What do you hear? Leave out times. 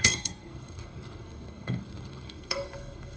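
Tofu and lemongrass sizzling in a frying pan just off the heat.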